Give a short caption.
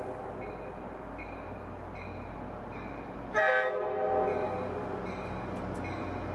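F40PH-3C diesel locomotive sounding three blasts of its air horn as it approaches, the last one loudest.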